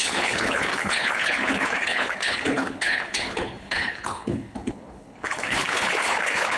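Beatboxing into a handheld microphone over a PA, a rapid run of drum-like strokes that stops about four and a half seconds in. Then the audience applauds.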